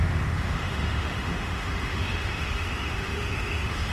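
Steady outdoor background noise: a strong, fluttering low rumble with an even hiss over it.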